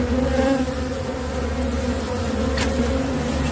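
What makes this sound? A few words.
honeybees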